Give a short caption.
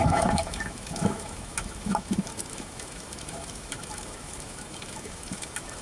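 Water sloshing and bubbling against an underwater camera housing just below the surface, with several louder irregular bursts of splashing and bubbling.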